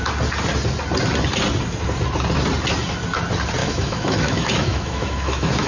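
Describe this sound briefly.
Vertical automatic cartoning machine running.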